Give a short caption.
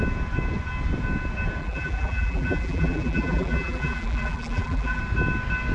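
Railway level crossing warning bells ringing steadily while a suburban electric train approaches, over a low rumble of street noise and wind.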